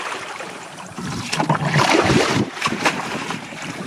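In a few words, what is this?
water splashing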